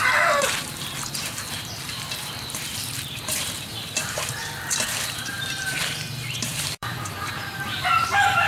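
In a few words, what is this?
rooster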